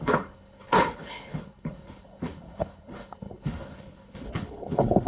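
Hands working a ball of dough on a floured wooden board: scattered knocks and taps, one sharp knock about a second in, and a quicker run of soft taps near the end.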